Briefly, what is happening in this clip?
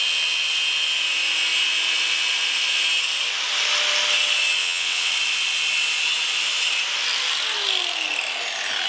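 Steady rain hissing on a wooded creek bed.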